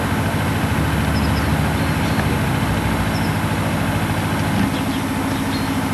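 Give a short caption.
A steady low hum of an idling engine.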